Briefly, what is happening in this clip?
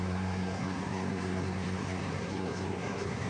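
Kubota DC-70 combine harvester running steadily while cutting and threshing rice.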